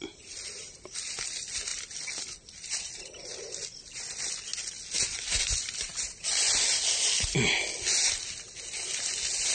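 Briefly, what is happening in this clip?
Tall grass rustling and crackling as someone pushes through it on foot, blades brushing close to the microphone and dry matted grass crunching underfoot.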